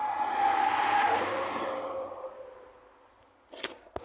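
A vehicle passing by. Its engine tone drops in pitch as it goes past, loudest about a second in, then fades away over the next two seconds. Two sharp clicks come near the end.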